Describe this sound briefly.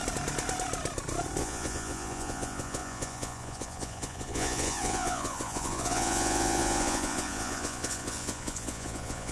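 Trials motorcycle engine running at low, varying revs as the bike is ridden.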